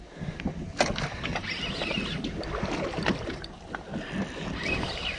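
Wind rumbling on the microphone aboard a boat at sea, with scattered light clicks as a spinning reel is cranked to bring in a hooked fish.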